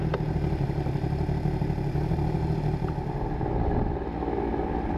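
Engine running steadily with a low, even drone.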